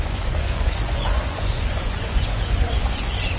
Bird 3+Stream
Stereo recording in a farm on iPhone SE with Zoom iQ5 and HandyRec. App.
ambience, farm, field-recording, hong-kong, nature